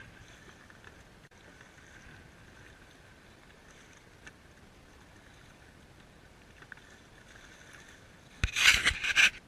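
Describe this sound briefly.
Water swishing and lapping along a moving kayak's hull.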